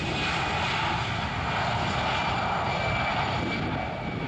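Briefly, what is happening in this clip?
Airbus A320 twin jet engines at take-off thrust as the airliner accelerates down the runway. A high whine drops slowly in pitch as the aircraft passes.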